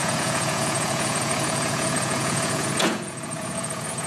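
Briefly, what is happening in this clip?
Cummins 5.9-litre inline-six turbo diesel in a 2004 Dodge Ram 3500 idling steadily.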